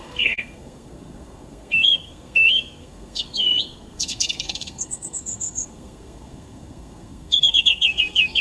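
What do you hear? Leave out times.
Birds chirping: scattered short chirps and whistled calls.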